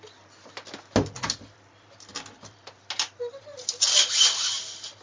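A slatted Venetian blind being let down: a few clicks and knocks, then about a second of rattling slats and cord near the end.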